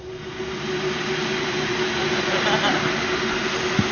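Electric kettle heating water, a rushing hiss that grows steadily louder as it comes up to the boil, with a steady tone underneath.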